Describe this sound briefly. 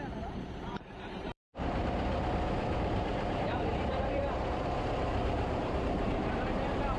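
A small boat's engine running steadily under way, with a low hum, water rushing past the hull and wind on the microphone.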